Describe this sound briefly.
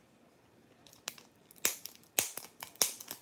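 Plastic wrapping of a Zuru Mini Toy Brands surprise capsule being torn open and crinkled, a run of sharp crackles and rips.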